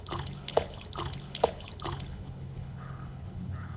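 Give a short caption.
Small stones thrown into a deep, still quarry pool, each landing with a short plop: four in quick succession.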